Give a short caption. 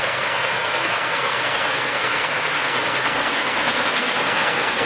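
Union Pacific Big Boy 4014, a huge articulated 4-8-8-4 steam locomotive, approaching and running past at close range.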